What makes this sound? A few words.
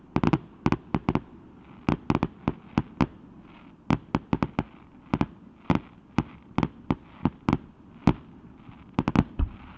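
fireworks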